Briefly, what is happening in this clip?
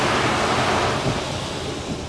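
Lorry cab interior on a wet road: the engine runs steadily under tyre noise from the wet tarmac.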